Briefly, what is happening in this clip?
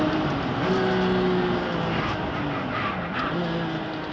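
Tuned Porsche racing car's engine heard from inside the cabin at speed on a race track. Its pitch climbs and falls over and over through acceleration, gear changes and braking into corners.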